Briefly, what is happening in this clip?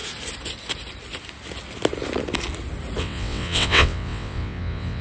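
Fingers picking and scraping at the fabric cover of a soft body armor panel to work a flattened hard cast bullet out of it.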